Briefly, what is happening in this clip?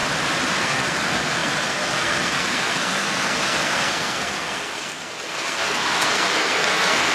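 O gauge three-rail model trains running on the layout: a steady rushing rumble of wheels on track.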